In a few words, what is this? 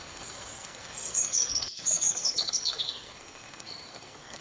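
bird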